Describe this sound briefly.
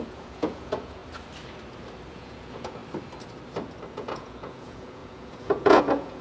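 Snorkel body being worked into the fender cutout and its pinch-weld edging: a scattering of light knocks and clicks.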